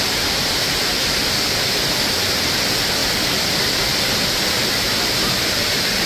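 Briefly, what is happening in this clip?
Steady rushing of a nearby waterfall, an even unbroken noise.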